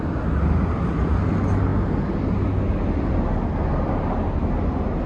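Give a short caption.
Steady street traffic noise, a low rumble with no distinct events.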